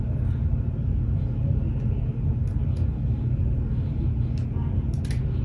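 A steady low rumble, with a few short, crisp snips of scissors cutting a wig's lace, the clearest pair about four and a half seconds in.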